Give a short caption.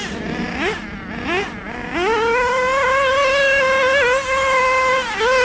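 LRP .32 (5.2 cc) two-stroke nitro engine in a 1/8-scale Serpent Cobra SR8X buggy running at full throttle in long pulls.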